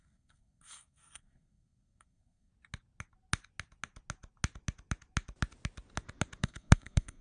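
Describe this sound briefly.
Rapid scratching and clicking from a straight razor being handled and scraped close to the microphone.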